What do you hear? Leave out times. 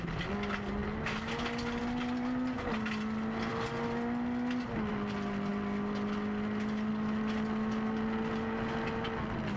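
Rally car's engine heard from inside the cabin, driven hard on a gravel stage.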